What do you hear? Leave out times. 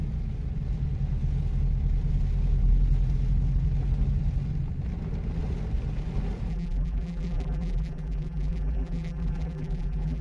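Steady low rumble of a car driving on a wet road in the rain, heard from inside the cabin: engine and tyre noise with rain hiss.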